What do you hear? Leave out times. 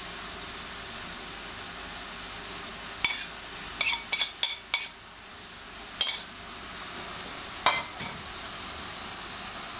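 A metal fork clinking and scraping against porcelain plates in short clusters of clicks as steamed fish pieces are pushed off one plate onto another, over a steady background hiss.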